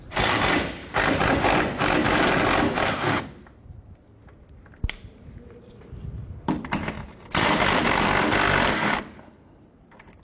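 Bauer 20-volt cordless impact wrench with a 15 mm deep socket on an extension, hammering engine mount nuts loose and off. It runs in two bursts, one of about three seconds and one of about two and a half seconds, with a pause between.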